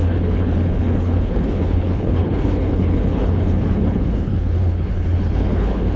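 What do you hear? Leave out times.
Steady, heavy low rumble of a freight car rolling over the rails at speed, heard from on board the car.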